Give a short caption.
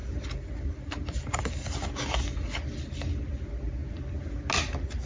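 Message cards being handled and flipped on a wooden table: soft sliding and light taps.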